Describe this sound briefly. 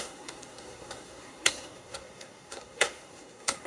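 Irregular sharp plastic clicks and knocks from hands handling the casing of an HP LaserJet P1102 laser printer, about a dozen in all.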